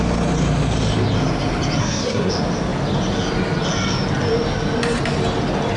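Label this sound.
utensils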